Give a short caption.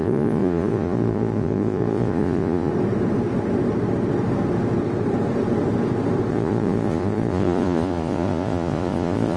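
Cabin drone of a Bombardier Q400's turboprop engines and propellers, a steady loud hum.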